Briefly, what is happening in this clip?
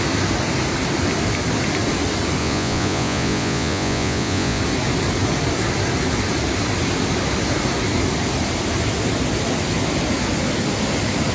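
Water from a full reservoir spilling over a dam's spillway and crashing down below: a steady, unbroken rush of falling water.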